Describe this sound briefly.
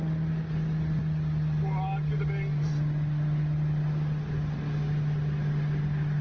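MG Midget's Rover K-series four-cylinder engine heard from the cockpit, running at steady revs.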